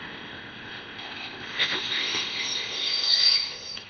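Passenger train coaches rolling past on a curved track, with a loud high-pitched metallic wheel squeal starting about one and a half seconds in, lasting about two seconds, then dying away.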